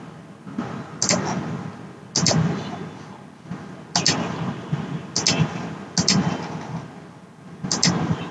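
Computer mouse buttons clicking, seven clicks at uneven gaps of about a second, each a quick press-and-release pair of snaps.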